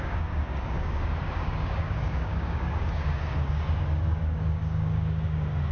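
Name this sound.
vehicle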